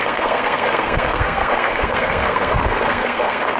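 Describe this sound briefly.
Small mountain waterfall splashing down a rocky gorge: a steady rush of falling water, with irregular low thumps underneath.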